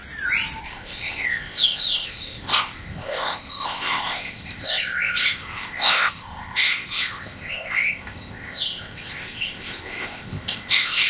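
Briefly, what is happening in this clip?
Caged parrots squawking and chattering: many short, harsh calls with quick up-and-down pitch sweeps, overlapping one another without a break.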